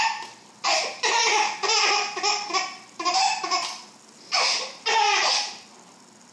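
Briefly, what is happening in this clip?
A baby laughing hard in several bouts of quick, high-pitched pulses, with short pauses between the bouts.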